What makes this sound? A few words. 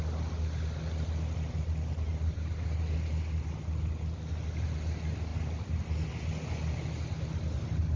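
wind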